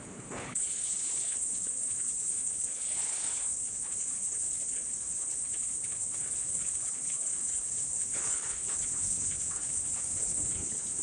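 Cicadas in a steady, shrill, unbroken drone that begins about half a second in.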